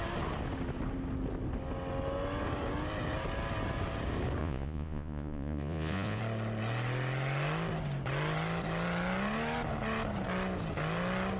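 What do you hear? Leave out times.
Nissan 240SX's turbocharged RB20DET inline-six revving hard while the car is driven on dirt, over a steady rushing noise.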